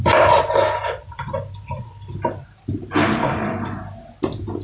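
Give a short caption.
Kitchen knife slicing raw potatoes on a wooden cutting board.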